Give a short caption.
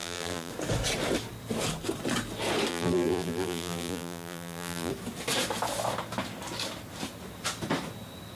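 Cardboard shipping case being cut open with a utility knife and handled. The tape slices, cardboard flaps scrape and rustle, and the cardboard-wrapped card boxes knock and slide as they are pulled out and stacked, with irregular knocks throughout.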